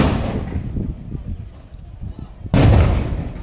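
Two loud bangs of tear gas rounds going off, about two and a half seconds apart, each echoing and fading over about a second.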